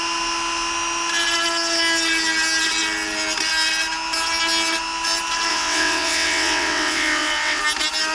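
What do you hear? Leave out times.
Dremel rotary tool running at high speed and cutting a hole through a plastic motorcycle wind deflector, a steady high whine.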